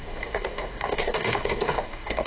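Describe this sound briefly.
Typing on a computer keyboard: two runs of quick keystrokes, a short pause between them, as a terminal command is typed.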